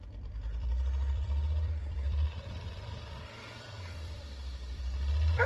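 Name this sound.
vehicle engine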